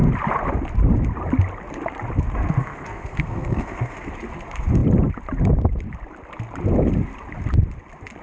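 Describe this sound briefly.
Muffled underwater water noise heard through a submerged action camera's housing: a steady low rush of moving water with irregular deeper surges.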